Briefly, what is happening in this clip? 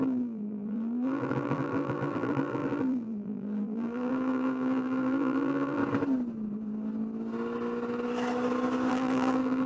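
Turbocharged K24 four-cylinder in an Acura RSX accelerating hard through the gears, heard from inside the car. The engine note climbs steadily through each pull and drops sharply at each of several gear shifts.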